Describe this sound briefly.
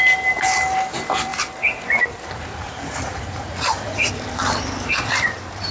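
Small birds chirping in short calls, with scattered sharp clicks and taps like footsteps on concrete steps.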